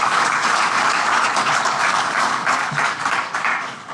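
Audience applauding, a dense patter of many hands clapping that dies away near the end.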